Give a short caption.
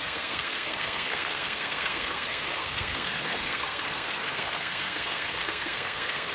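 Steady rushing noise, even and without distinct events.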